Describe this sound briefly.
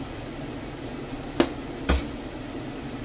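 Stainless steel mesh sieve of fried potatoes and onions knocking against a frying pan as it is drained and lifted.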